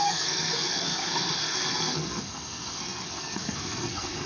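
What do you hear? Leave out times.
GWR 5700 class pannier tank locomotive No. 3738 hissing steam with a loud, steady hiss.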